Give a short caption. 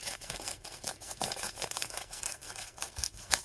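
Scissors cutting through a plastic mailer pouch: a run of irregular snips with the plastic crinkling.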